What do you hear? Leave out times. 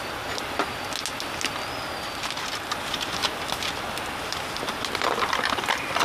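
A knife slicing marinated mackerel on a wooden cutting board.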